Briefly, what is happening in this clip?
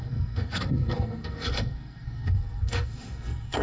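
Thread tap being turned with a wrench in the fuel tank's threaded pickup port, scraping and clicking as it cleans junk out of the threads.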